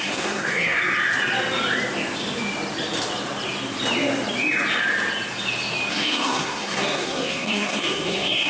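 Birds calling: a string of short whistled chirps, several overlapping, some falling in steps, through the whole stretch.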